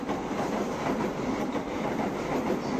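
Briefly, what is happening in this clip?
Tokaido Shinkansen N700-series high-speed train running past at speed: a long, steady rush of wheel-on-rail noise with a rapid clatter.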